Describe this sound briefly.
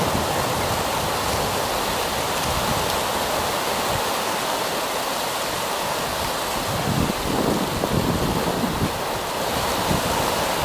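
Small ocean waves breaking and washing over shallow water: a steady rush of surf.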